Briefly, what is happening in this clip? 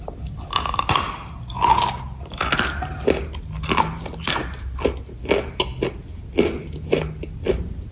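Close-miked eating of a Matryoshka cookie with whipped cream: crisp crunching and chewing, made of many quick crackles.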